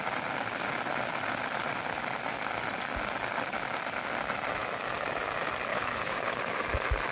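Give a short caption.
Steady rain falling onto shallow water, the drops striking the water's surface.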